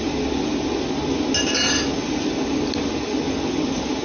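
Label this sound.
ladle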